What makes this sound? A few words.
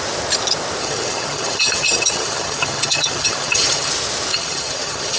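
hand tools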